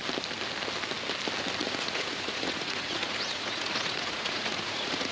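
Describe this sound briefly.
Steady rain, with many separate sharp drop hits throughout.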